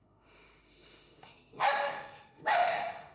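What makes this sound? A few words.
dog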